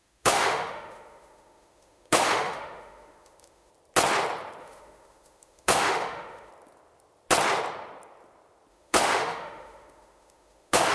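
Seven pistol shots from a Taurus PT709 Slim 9mm, fired at a slow, steady pace just under two seconds apart. Each shot is followed by a long echoing decay.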